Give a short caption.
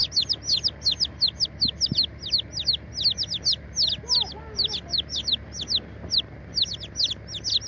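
Several young chicks peeping.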